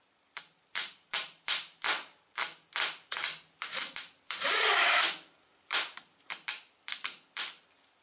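Ford flathead V8's 6-volt starter motor, off the engine and jumped from a 12-volt battery, whirring in about fifteen short bursts that each start sharply and die away, with one longer spin of about a second midway. It spins but doesn't sound good: its through-bolts are loose.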